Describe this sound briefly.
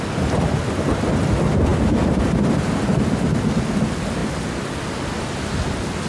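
Steady rain falling.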